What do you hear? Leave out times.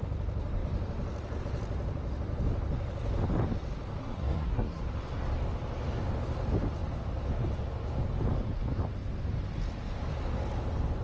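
Steady low rumble of city street traffic, with a few faint knocks now and then.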